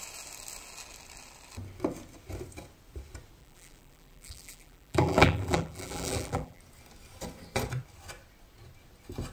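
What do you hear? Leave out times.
A brush scrubs dirt and cobwebs off a rusty scythe blade in quick strokes.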